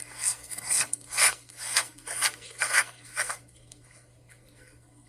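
Handling noise: a hand rubbing and scraping on a thin plastic flower pot as it grips and turns it, about ten quick strokes that stop about three and a half seconds in.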